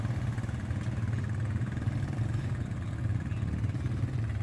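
Honda 4x4 ATV's single-cylinder four-stroke engine running steadily at low revs, with no rise or fall in speed.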